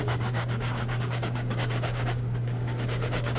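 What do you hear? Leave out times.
Coloured pencil shading on colouring-book paper: a continuous rubbing scratch of the pencil lead across the page, over a steady low hum.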